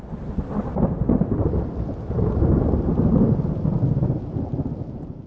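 Thunder rumbling over rain, building in the first second, loudest through the middle and fading out near the end.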